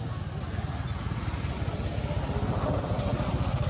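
A motor vehicle's engine running with a low, rapid pulsing rumble, getting steadily louder and stepping up sharply about three and a half seconds in.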